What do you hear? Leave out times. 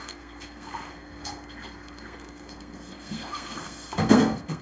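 A few sharp clinks of dishes and cutlery.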